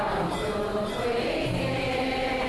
Mengjia Longshan Temple, Taipei City - Chant Buddhist scriptures